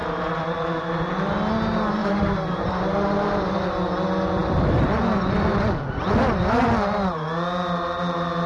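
Brushless motors and propellers of a BayangToys X16 quadcopter, heard close from the onboard camera: a steady hum with many overtones. It rises a little in pitch early on, then swings up and down sharply for a couple of seconds past the middle as the motors change speed, before settling back to a steady hum.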